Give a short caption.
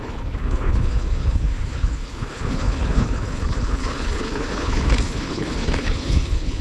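Mountain bike rolling down a dirt flow trail, with tyre noise and a steady deep rumble of wind buffeting the camera's microphone, rising and falling with the ride.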